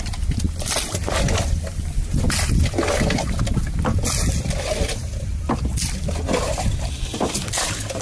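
Water sloshing and splashing around a small rowboat, with irregular knocks and clicks, over a steady low rumble.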